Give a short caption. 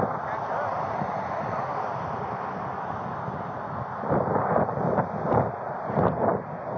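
Steady road traffic and engine noise, with a low engine hum, heard at the roadside.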